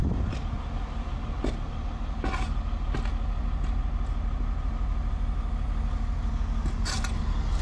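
Septic pump truck's engine idling steadily, with a few short sharp clicks over it.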